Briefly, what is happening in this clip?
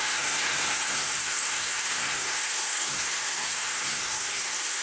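Tamarind extract cooking in hot oil with tempering spices in an aluminium kadai: a steady sizzling hiss as the liquid cooks down to thicken.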